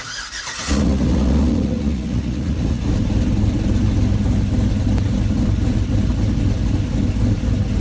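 A car engine starting: a short lead-in, then it catches loudly about half a second in and keeps running with a steady, low, dense sound.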